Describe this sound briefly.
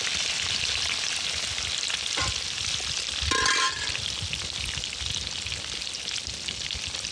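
Food sizzling in hot oil in a cooking pot while a metal spoon stirs it, clinking against the pot.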